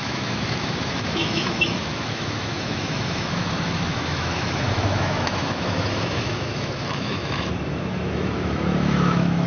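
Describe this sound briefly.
Stick (arc) welder running, the arc crackling and hissing steadily as a rod is welded onto the inner race of a scooter final-drive bearing to pull it out.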